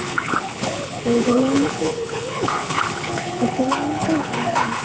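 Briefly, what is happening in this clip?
Voices of people talking in the field, pitched and rising and falling throughout, with scattered sharp clicks and rustles from rice stalks being cut and handled during a hand harvest.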